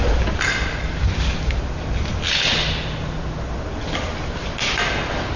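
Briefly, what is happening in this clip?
Bundled 1¾-inch fabric-jacketed fire hose and its nylon carry straps being handled as the load is unstrapped and pulled apart: scattered rustling and scraping swishes.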